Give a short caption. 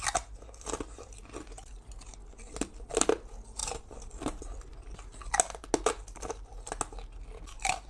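Hard ice being bitten and chewed: an irregular run of sharp, crisp crunches, one after another, with brief pauses between bites.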